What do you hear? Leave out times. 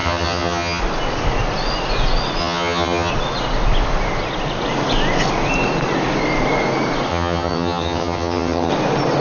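Wild birds singing and chirping with many short calls over a faint outdoor background.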